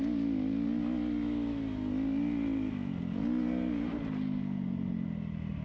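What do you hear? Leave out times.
Dirt bike engine heard from the bike itself while riding a trail, its pitch rising and falling constantly with the throttle, with several brief dips where the throttle is closed.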